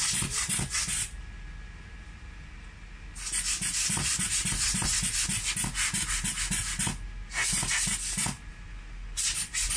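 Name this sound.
screen rubbing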